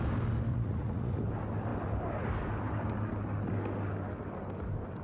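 A shell explosion goes off at the very start: a sharp blast followed by a long rumble that slowly dies away, over a steady low hum.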